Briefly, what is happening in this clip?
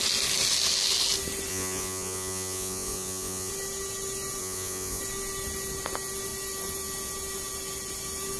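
Small electric gear motor of a homemade monorail engine running steadily as it drives along a toothed track: a faint, even hum.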